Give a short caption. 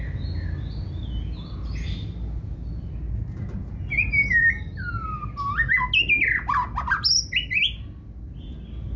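White-rumped shama singing in the wild-type 'forest voice' style.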